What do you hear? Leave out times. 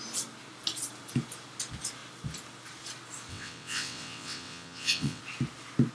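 Scattered soft clicks and dull thumps from a person signing: hands striking and brushing against his body and clothes, and mouth smacks.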